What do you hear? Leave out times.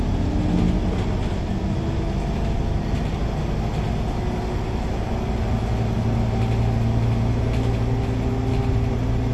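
Scania K280UB city bus heard from inside at the front, its engine first idling steadily while stopped in traffic.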